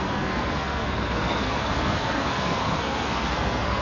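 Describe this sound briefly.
Steady road traffic.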